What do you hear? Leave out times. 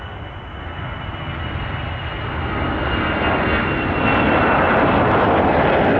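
Airbus A319 jet's twin turbofan engines at takeoff thrust, growing louder as it lifts off and passes, with a high whine that glides down in pitch.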